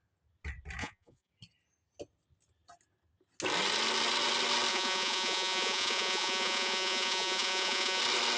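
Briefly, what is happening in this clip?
Electric mixer grinder (mixie) running at full speed, grinding dried rose petals with cashews and almonds, with a steady whine.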